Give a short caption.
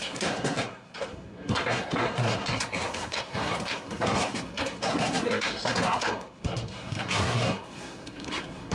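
Demolition work inside a camper: repeated knocks, scrapes and clatter of panels and debris being pulled and shifted, with indistinct voices underneath.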